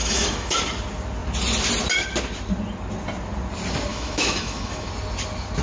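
Metal baseball bats hitting balls in batting cages: three sharp, ringing pings over about four seconds, over a low steady hum.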